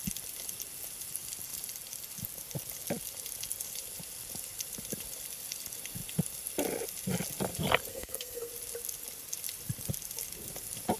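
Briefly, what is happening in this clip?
Underwater ambience heard through a waterproof camera housing.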